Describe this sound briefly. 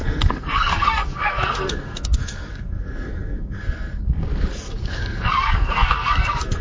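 Penn spinning reel being cranked against a hooked paddlefish, under a low rumble of wind on the microphone.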